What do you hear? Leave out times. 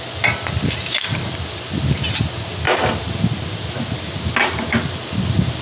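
Metal tools and parts clinking and knocking: about six separate sharp strikes, a few with a brief high ring, over a low rumble.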